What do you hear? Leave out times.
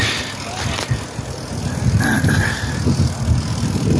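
Riding a bicycle on a paved path: low rumble of tyres and wind on the microphone, swelling and easing a few times.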